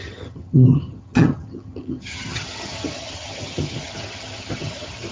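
A man eating gives a short hum and a mouth click. Then water runs in a steady stream for about three seconds, starting and stopping abruptly, as from a tap or a hot-water dispenser.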